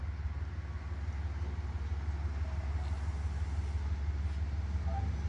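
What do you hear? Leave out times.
A diesel coach bus runs with a steady low rumble throughout.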